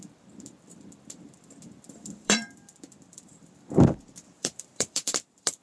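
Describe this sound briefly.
Small kindling fire of split wood and shavings crackling.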